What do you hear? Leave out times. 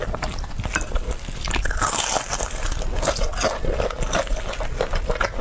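Close-miked eating: chewing and slurping spicy instant noodles, with crunchy bites of breaded fried chicken.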